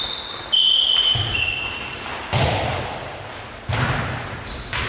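An indoor football kicked and bouncing in a sports hall: about four sharp hits a second or so apart, each with a short ringing ping and a long echo off the hall walls.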